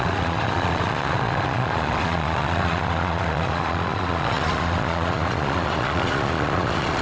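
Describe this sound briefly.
Claas Jaguar self-propelled forage harvester running under load, chopping maize and blowing it into a trailer, together with the engine of the John Deere tractor pulling the trailer alongside: a steady, dense mechanical drone with an engine hum that shifts slightly in pitch.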